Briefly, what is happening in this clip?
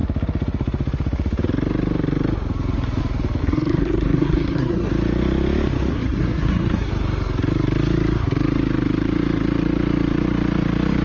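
Suzuki RMX450Z's single-cylinder four-stroke engine under way on a dirt bike, revs rising and falling again and again as the throttle is opened and rolled off. Occasional sharp clicks and clatter sound over the engine.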